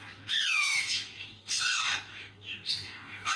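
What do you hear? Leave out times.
Baby Alexandrine parrot squawking while it is held for syringe feeding.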